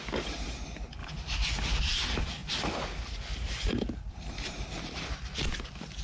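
Hands working the strands of an eight-strand fibre rope during an eye splice: irregular rustling and rubbing of the rope, with a few scattered soft knocks.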